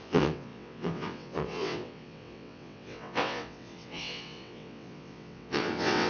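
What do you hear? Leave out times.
A ceramic baking dish and the oven rack knock and scrape as the dish is set into an electric oven, with a run of short clunks.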